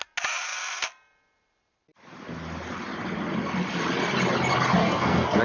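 A couple of sharp clicks and a short burst of noise, then about a second of silence. Outdoor noise with a low, steady motor hum then fades in and grows louder.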